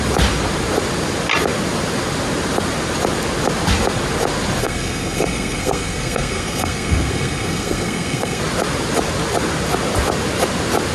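Small knife cutting through a crisp vegetable held in the hand, a sharp snick with each cut, about two cuts a second.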